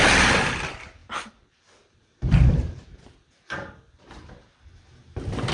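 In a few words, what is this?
power tool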